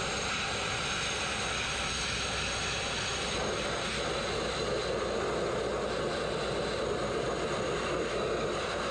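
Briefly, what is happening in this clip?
Grit-blasting nozzle running continuously: a loud, steady rush of compressed air and abrasive grit stripping rust and paint from steel. The tone of the rush shifts slightly now and then.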